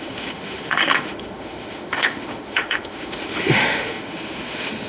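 A few light clicks and scrapes as a gloved hand threads a new spin-on oil filter onto its mount, with a longer rustle about three and a half seconds in.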